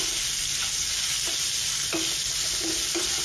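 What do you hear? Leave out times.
Smoked pork slices sizzling in mustard oil in a nonstick frying pan, with a steady hiss. A wooden spatula stirs them, scraping against the pan now and then.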